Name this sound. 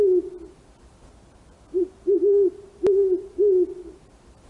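owl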